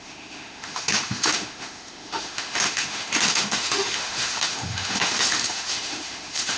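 Bubble wrap being handled and cut with scissors: faint, irregular crinkles and clicks that start about a second in.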